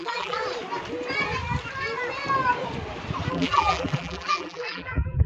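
Several young children's voices calling and chattering over one another as they play in a shallow pool, with some splashing of water.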